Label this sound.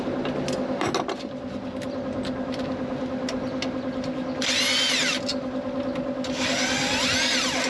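power tool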